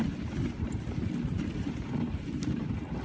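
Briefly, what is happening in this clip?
Dog sled pulled by a husky team over snow: a steady low rumble from the sled running on the snow, with the dogs' paws padding in a quick rhythm.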